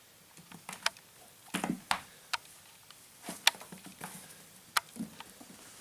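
Kittens play-fighting on a wooden floor: irregular taps and clicks of paws and claws on the boards, with a few dull thumps of scuffling, the loudest cluster about one and a half seconds in.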